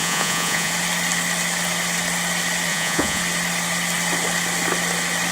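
Diced squash, zucchini and onions sizzling in butter in a stainless steel pan, an even frying hiss over a steady low hum, with a couple of faint ticks near the middle.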